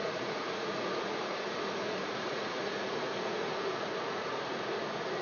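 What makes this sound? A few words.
jet engine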